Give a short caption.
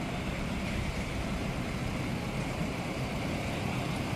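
City street traffic: motor vehicles running close by, a steady low rumble that grows slowly louder.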